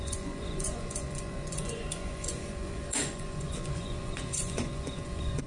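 Light clicks and clinks of a steel spoon and eggplant slices against steel dishes as masala paste is spread and slices are handled, with two sharper clinks about three and four and a half seconds in. A steady low hum runs underneath.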